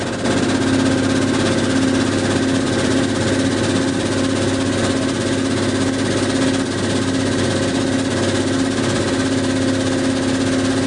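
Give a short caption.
Mobile crushing and screening line running: a steady mechanical drone with a dense, fast rattle, typical of crushers and screens working stone.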